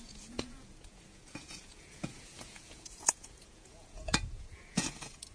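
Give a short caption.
Sparse, irregular clicks and light knocks with some rustling.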